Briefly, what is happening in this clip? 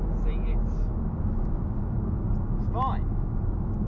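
Cabin sound of a VW MK7 Golf R's turbocharged four-cylinder engine under road noise. After a steady cruise.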